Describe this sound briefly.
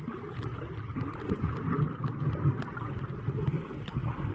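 Muffled water noise picked up by a camera held under water.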